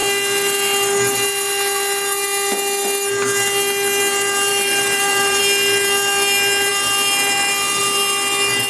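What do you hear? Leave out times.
CNC-1218 router spindle running at a steady high whine while its bit grinds into a stone slab, cut wet under a water coolant jet. The whine holds one pitch with several overtones above a constant grinding hiss.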